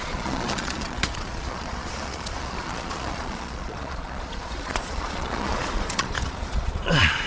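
Wind buffeting the microphone over surf washing against rocks, with a few sharp clicks and taps and a short falling sound near the end.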